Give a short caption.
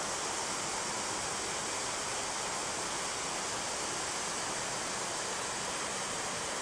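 Water rushing and falling through a narrow rock gorge: a steady, even rush that does not change.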